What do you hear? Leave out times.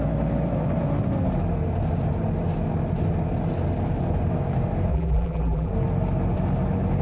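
Volvo B9TL double-decker bus's engine pulling under load, heard inside the bus.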